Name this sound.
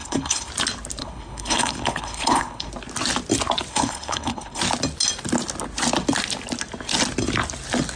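slime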